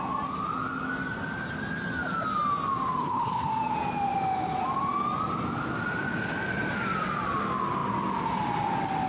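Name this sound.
siren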